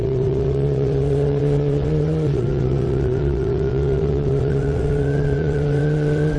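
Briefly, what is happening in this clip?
Honda CB1000R's inline-four engine pulling up through the gears.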